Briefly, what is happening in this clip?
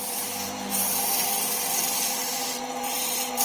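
Wood lathe motor running with a steady hum while a hand-held turning tool cuts the spinning wood blank, a continuous scraping hiss of shavings coming off.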